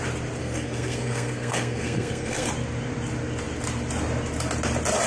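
Cardboard box being opened by hand: packing tape peeled and cardboard scraped, with small scattered rustles and a loud ripping burst near the end.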